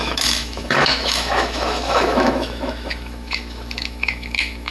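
Hands handling small plastic solenoid-coil wiring connectors and their wires: a sharp plastic knock about a second in, some rustling, then a few light clicks near the end.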